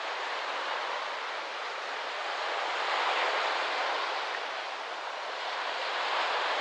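Small waves washing in and out on a sandy tropical beach, a steady hiss that swells gently about halfway through and again near the end, with wind in the palm fronds.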